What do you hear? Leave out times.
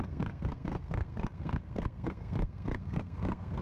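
BRP Can-Am 800 ATV's V-twin engine revving hard under load as the quad churns through deep mud with its wheels spinning, the pitch rising and falling.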